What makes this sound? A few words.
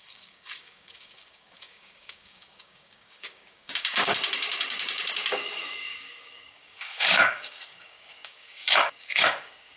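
knife chopping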